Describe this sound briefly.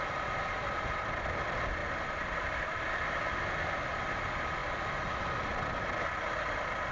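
Steady wind rush on the microphone of a small keychain camera carried aloft on a kite string, with a steady hum of several fixed tones under it.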